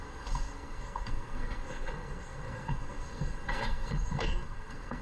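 Metal clicks and clunks of NSG370 manual transmission parts being handled and fitted together, with two louder knocks about three and a half seconds in.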